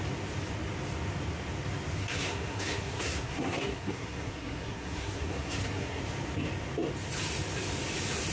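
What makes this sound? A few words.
kitchen sink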